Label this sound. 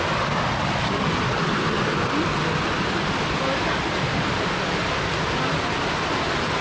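stream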